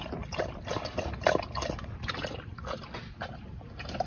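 Dog lapping water from a bowl: a quick run of wet laps that thins out and stops in the last second or so.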